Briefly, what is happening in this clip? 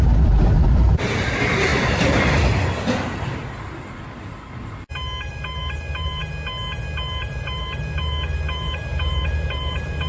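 Inside a moving car's cabin: steady engine and road rumble.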